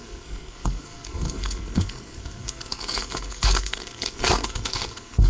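Foil wrapper of a baseball card pack being torn open and crinkled: a few scattered clicks and rustles, then a dense run of sharp crackling, loudest about three and a half to four and a half seconds in.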